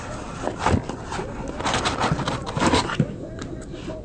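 Cardboard boxes being handled, a box pulled from a cardboard shipping case: scattered rustles, scrapes and light knocks of cardboard.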